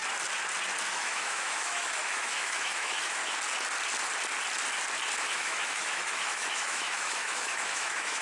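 Audience applauding steadily, with a dense, even clapping.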